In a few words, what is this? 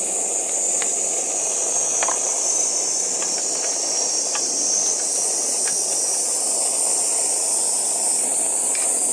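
gas stove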